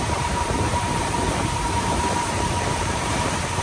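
Tour boat under way: its engine drones steadily, with water rushing in the propeller wake and a thin, steady whine on top.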